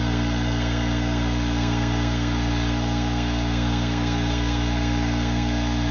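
Steady, loud machine hum with a low drone that does not change in pitch or level.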